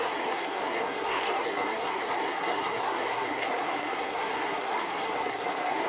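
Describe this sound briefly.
Heavy engineering machinery running at a railway track renewal.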